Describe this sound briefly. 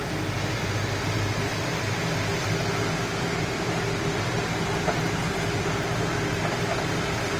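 Truck engine running steadily under constant road and cab noise, heard from inside the cab while driving.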